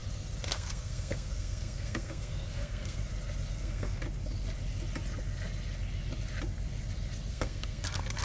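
Onions and sliced baby bella mushrooms sizzling in beef fat in an Instant Pot on sauté, with occasional sharp clicks and taps as the mushrooms go in and are stirred, a cluster of them near the end. A steady low hum runs underneath.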